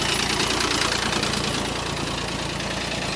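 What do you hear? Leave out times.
Engine of a 1965 McCormick 326 tractor running steadily as the tractor drives off, getting gradually quieter as it moves away.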